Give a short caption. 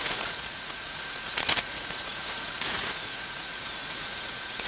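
Steady hiss with a thin high whine, broken by a few short sharp clicks.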